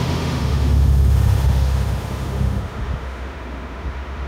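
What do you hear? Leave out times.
Car engine running with tyre and road noise, heard from inside the moving car.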